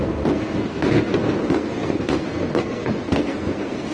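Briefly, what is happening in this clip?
Many fireworks going off at once across a city: a dense, continuous stream of bangs and crackles over a steady rumble.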